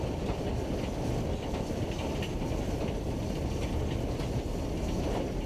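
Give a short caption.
BR Standard Class 9F 2-10-0 steam locomotive running at speed, heard from a camera on its side: a loud, steady rumble of the engine and its wheels on the rails, with wind on the microphone.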